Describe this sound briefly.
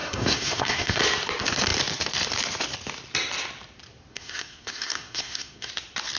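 Paper handling: one sharp click early.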